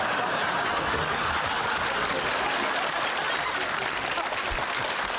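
Studio audience applauding, dense steady clapping that swells up about half a second in.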